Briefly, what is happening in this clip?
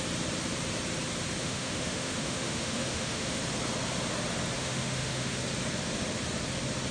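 Oasis XP in-bay automatic car wash spraying a vehicle: a steady hiss of water jets hitting the body, with a low pump hum underneath.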